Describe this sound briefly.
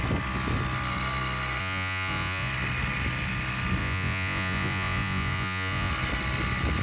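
Outboard motor of a small inflatable boat running steadily under way, with wind noise over the microphone.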